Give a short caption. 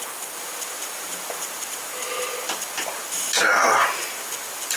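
A man drinking lager from a glass in a quiet small room: faint small swallowing and glass sounds.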